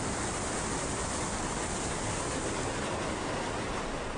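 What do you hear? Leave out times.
Ocean waves surging and washing, a steady rush of surf.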